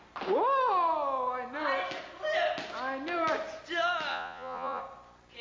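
Voices talking and calling out, with one long exclamation that rises and then falls about half a second in. A few sharp thumps from the basketball play at the indoor hoop cut through, one near the start and one a little before the middle.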